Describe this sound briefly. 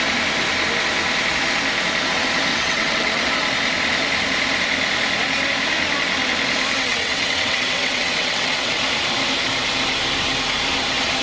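Band sawmill running, its blade cutting lengthwise through a large wooden beam: a steady machine drone with a high whine.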